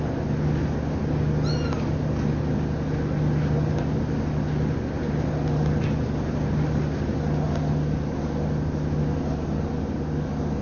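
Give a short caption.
A young kitten mewing.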